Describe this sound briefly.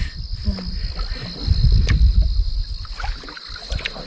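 Canoe paddle strokes with splashing and dripping water, over a steady high insect trill. Low rumbles of wind on the microphone come and go.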